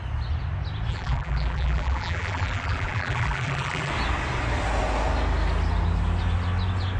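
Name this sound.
vehicle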